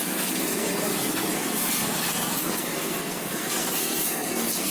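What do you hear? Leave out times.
Street ambience: steady traffic noise from passing vehicles, with short clicks and rustles close by.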